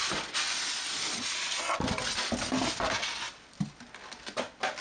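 Packaging being handled as a boxed device is lifted out: styrofoam end caps scraping against a cardboard box and a plastic bag rustling, with a couple of knocks. The rustling is dense for about three and a half seconds, then thins to scattered crinkles.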